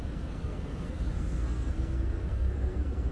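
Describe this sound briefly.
City street traffic: cars driving past over a steady low rumble.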